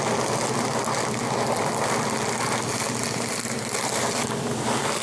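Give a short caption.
Fingertips rubbing and scratching over crumpled tissue paper, a faint, continuous crinkling with many small crackles.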